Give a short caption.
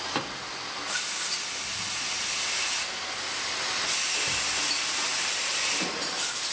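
Multi-station automatic tapping machine running.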